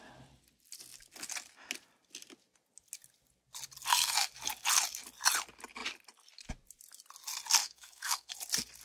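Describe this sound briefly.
Close-up crunching and chewing of crispy fried chicken.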